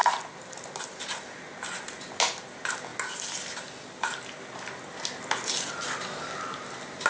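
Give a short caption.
Metal spoon stirring chunks of boiled arbi through thick besan batter in a stainless steel bowl: irregular clinks and scrapes of the spoon against the bowl, with a few brief metallic rings.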